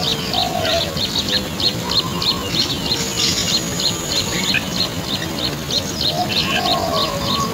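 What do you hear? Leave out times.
Great myna nestlings begging in the nest, a long run of rapid, evenly repeated high chirps that goes on for most of the time as the parent feeds them.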